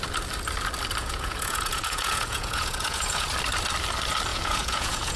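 Crunching and rattling on a leaf-covered gravel path: the wheels of a dog's wheelchair cart rolling and footsteps in dry leaves, a steady run of small clicks and crackles.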